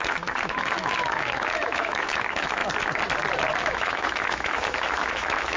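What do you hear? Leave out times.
Audience applauding and cheering.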